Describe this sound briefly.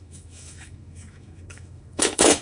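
Sharp knocks and small clicks of pliers and a bullet mold being handled while casting lead bullets, with a few louder knocks.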